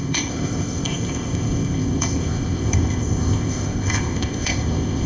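A steady low hum with three sharp clicks, about two seconds apart.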